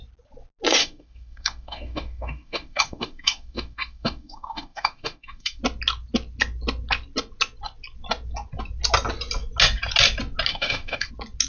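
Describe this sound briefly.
A person chewing food close to a microphone, with wet mouth clicks and smacking. A few sharper clicks of metal chopsticks against a steel bowl come through.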